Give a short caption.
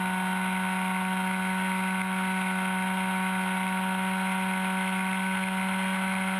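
ASP 61 two-stroke glow engine on an RC model plane, heard close up from the airframe.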